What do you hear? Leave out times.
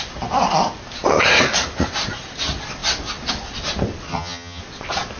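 A small dog and a ferret play-fighting on a couch: scuffling and scratching on the cushions with the dog's short growls and breaths.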